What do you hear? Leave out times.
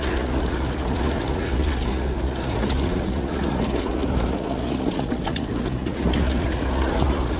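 Mountain bike rolling fast down a dirt trail: a steady rush of wind on the microphone over tyre noise on dirt, with frequent short clicks and rattles as the bike goes over bumps.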